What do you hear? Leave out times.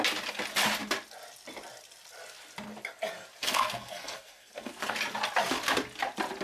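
Dishes and a frying pan clattering against each other and the stainless steel sink as they are washed by hand under a running tap, with several sharp knocks.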